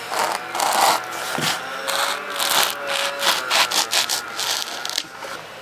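A knife sawing through a foam pool noodle. It makes a run of short rasping strokes that come faster toward the end, then stops with a sharp click about five seconds in.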